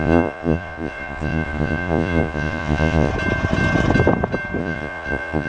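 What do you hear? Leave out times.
Union Pacific diesel locomotives approaching at the head of a freight train, the horn held in one long steady blast over the rumble of the engines.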